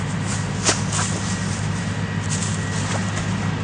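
Steady low mechanical hum from a nearby factory, with a few short rustles and clicks of a plastic bag being handled.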